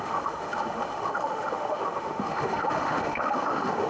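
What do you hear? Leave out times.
Scuba regulator breathing underwater. A short hiss comes as each breath is drawn.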